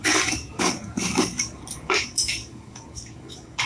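Kitchen handling noises: a string of irregular short clicks and crunchy rustles from containers and utensils being moved about.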